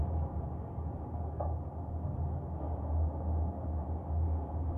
South Haven Lighthouse, South Haven, Michigan, USA - South Haven Lighthouse Geophone
Geophone recording from South Haven Lighthouse
Van Buren County, Michigan, United States, 23 July 2022